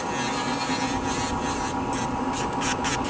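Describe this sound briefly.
Electric podiatry nail drill with a dust-suction hose running at a steady hum, its burr filing down a curled ingrown great toenail, with irregular scratchy grinding as it meets the nail.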